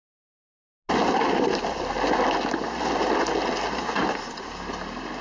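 Suzuki Jimny crawling over a rocky track, starting about half a second in: tyres crunching over loose rock and gravel, with scattered knocks of stone and one sharp knock about three and a half seconds in.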